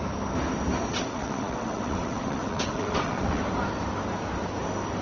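Steady machine-shop background noise: a low machinery rumble and hum with hiss, broken by three faint sharp clicks, one about half a second in and two close together around two and a half seconds in.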